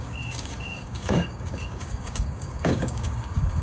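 Two sharp knocks about a second and a half apart, over a cricket chirping about twice a second at one steady pitch, which stops about halfway through.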